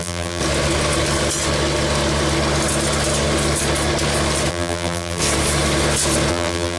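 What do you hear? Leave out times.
Industrial vacuum running at a steady, loud hum while its large corrugated metal hose sucks up lava rock, with scattered clicks and rattles of stones striking the hose.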